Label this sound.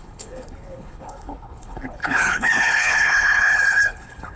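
chicken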